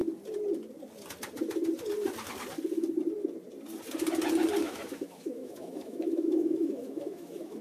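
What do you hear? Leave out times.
Domestic pigeons cooing.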